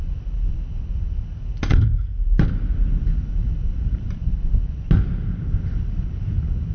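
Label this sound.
fireworks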